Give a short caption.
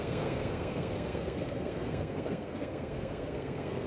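Wind rushing over a bicycle-mounted camera's microphone on a fast downhill descent, mixed with tyre noise on the road.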